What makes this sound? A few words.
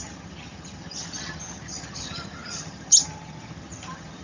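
flowerpecker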